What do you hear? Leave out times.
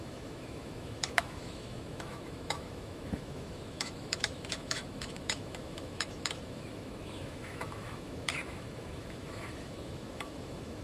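A metal spoon clinking and scraping against a metal camping pot while stirring.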